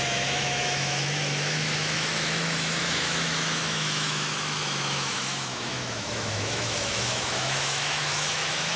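International Super Farm pulling tractor's turbocharged diesel engine running loud and flat out under load on a full pull. Its pitch dips briefly about six and a half seconds in, and the sound drops away shortly before the end.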